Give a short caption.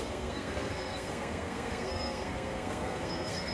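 Steady low hum of a stationary SMRT C151 train's on-board equipment.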